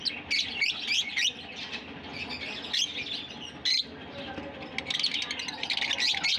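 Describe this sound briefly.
A flock of lovebirds, masked and Fischer's lovebirds, chattering all at once: a constant stream of short, shrill chirps and squawks from many birds, with no pause.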